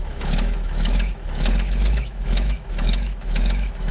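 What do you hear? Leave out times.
John Deere 4840's turbocharged six-cylinder diesel cranking on the starter, stopping briefly.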